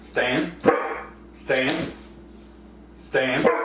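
Catahoula Leopard Dog barking three times, about a second and a half apart, each bark a short drawn-out call.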